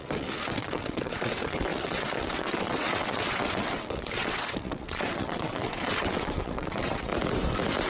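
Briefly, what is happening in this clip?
Fireworks display: many aerial shells and rockets bursting and crackling one after another without a break.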